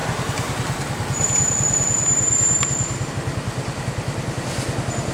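Engine running at idle nearby, a steady low pulsing hum. A thin high steady tone sounds over it for about two seconds in the first half.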